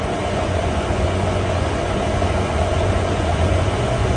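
Butane torch lighter burning with a steady jet hiss as it is held to a cigar to light it, over a low steady hum.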